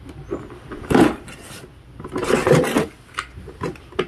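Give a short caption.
A cardboard board-game box being handled and opened, with scattered rustles, scrapes and light knocks.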